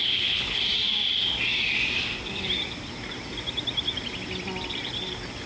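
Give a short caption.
Bush ambience: many small birds chirping and calling in short, repeated notes over a steady high insect drone.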